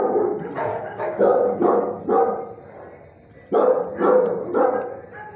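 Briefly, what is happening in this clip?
Dogs barking in shelter kennels.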